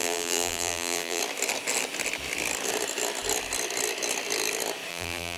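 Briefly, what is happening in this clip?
Electric hand mixer running steadily, its twin wire beaters whisking melted chocolate into a beaten egg-and-sugar batter in a glass bowl.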